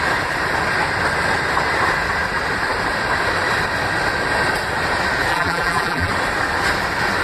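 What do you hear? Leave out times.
Freight cars of a passing Norfolk Southern freight train rolling by: a steady rumble and rush of steel wheels on rail with some clickety-clack.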